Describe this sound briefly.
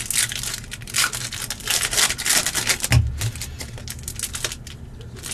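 Foil hockey card packs being torn open one after another.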